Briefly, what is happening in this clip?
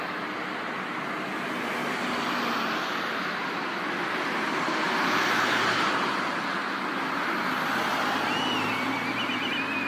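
Steady road traffic noise swelling and fading as vehicles pass.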